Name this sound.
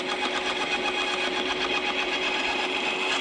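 garden shredder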